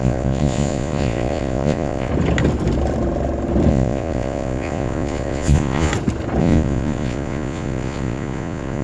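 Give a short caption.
Mitsubishi Pajero Mk2 running at low speed as it crawls down a rough, rocky dirt track, heard from inside the cabin. A few sharp knocks and rattles come as it goes over the bumps.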